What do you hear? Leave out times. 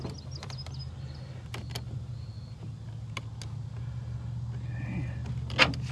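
Getting out of a pickup truck: scattered clicks and knocks of handling the door and camera over a steady low hum.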